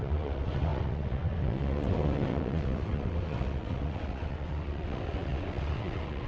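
Jet rumble from a Boeing 777-200ER's Rolls-Royce Trent 892 engines at takeoff thrust as the airliner climbs out overhead. It is loud and steady, swelling a little one and a half to two and a half seconds in.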